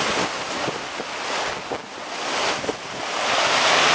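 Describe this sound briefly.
Wind buffeting the microphone over choppy sea, with waves washing and breaking. The noise swells and eases in gusts.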